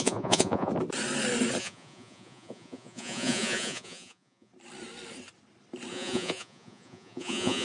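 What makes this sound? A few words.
cordless drill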